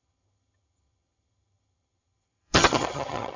Wimmera River, rifle shot, (Sean OBrien)
Quantong VIC, Australia